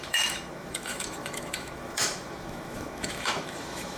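A spoon clinking against a bowl and a skillet as diced bacon is scraped into the pan: a few sharp clinks, the loudest about a third of a second in, others around two seconds and three and a half seconds, with faint scrapes between.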